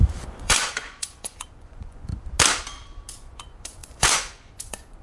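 Three single shots, a little under two seconds apart, from a suppressed AR-15-pattern rifle firing Arex MTX marking training rounds through its suppressor.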